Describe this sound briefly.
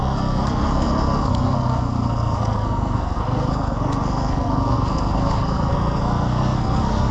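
Motorcycle engine running steadily under way.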